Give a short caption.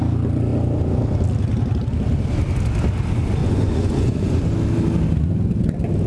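A procession of motorcycles, sport bikes and cruisers, riding slowly past one after another with engines running steadily. Individual bikes swell louder as they pass close by, several times over.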